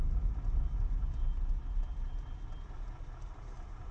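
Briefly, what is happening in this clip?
Deep engine rumble of a large coach bus moving past close alongside, heard through a dashcam microphone.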